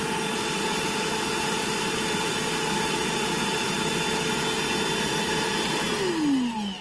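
Milwaukee M18 FUEL Packout wet/dry vacuum's brushless motor running on its high speed setting with a steady whine. About six seconds in it is switched off and its pitch falls as it winds down.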